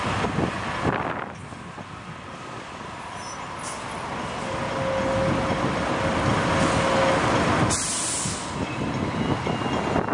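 Street traffic going by: a coach passes, then a minivan, with a faint steady whine partway through. A short sharp hiss of released air comes about seven and a half seconds in. Near the end a double-deck electric tram rolls closer on its rails.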